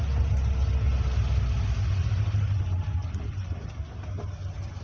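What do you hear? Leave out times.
Motor vehicle engine running on the move, over a steady hiss.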